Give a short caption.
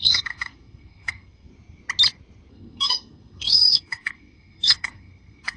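Looped bird-lure recording of rail calls, sintar mixed with mandar.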